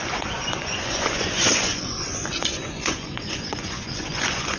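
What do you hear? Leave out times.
Taro leaves and stalks rustling as they are grabbed and picked by hand.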